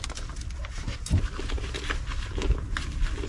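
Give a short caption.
A woven polypropylene sack crinkles and rustles loudly as it is handled and pulled open, with the loudest bursts shortly before it stops. A few light knocks follow as the pump and its cable are set down.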